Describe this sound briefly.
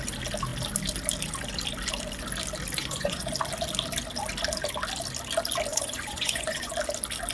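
Aquarium water trickling and bubbling steadily, with many small drips and pops.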